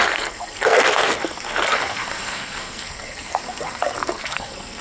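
River water splashing and sloshing as a gill net is pulled up out of the water by hand, with a fish splashing in the mesh. Two louder splashes, at the start and about a second in, then lighter trickling and dripping.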